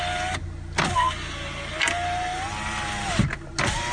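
Power window of a 2010 Mazda Miata door running, its motor whine rising and falling in pitch, stopping briefly twice, with sharp clicks along the way. It is an abnormal window noise, "no good" and not how it should sound, following body repair on the door; the owner wonders whether it is tied to the mirror wiring.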